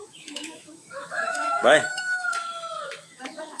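A rooster crowing once: a single long call of about two seconds, starting about a second in.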